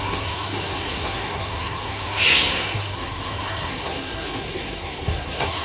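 Electrical insulating tape pulled off its roll in one short, noisy rip about two seconds in, as a bare wire end is taped up. A few small handling clicks follow near the end.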